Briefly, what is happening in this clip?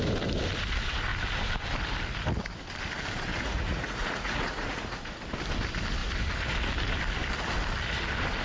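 Wind buffeting the microphone of a camera on a downhill skier, with the hiss and scrape of skis carving over groomed snow that swells and fades with the turns.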